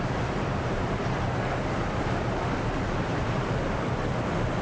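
A passenger boat under way on calm sea: a steady rush of water and wind with a low engine hum beneath, unchanging throughout.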